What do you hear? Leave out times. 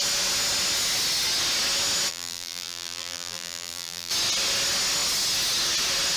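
Angle grinder with a sanding disc running against a metal Stirling engine piston, polishing out scratches in its surface.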